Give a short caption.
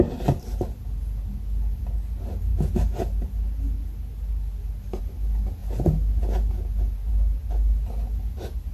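Handling noise from a hand-held phone: rubbing and rustling against the microphone, with scattered light knocks and clicks over a low rumble.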